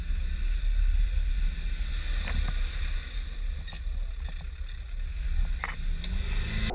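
Off-road 4x4 engine running low and deep under load, rising in pitch near the end as it revs, with wind buffeting the microphone and a few sharp knocks.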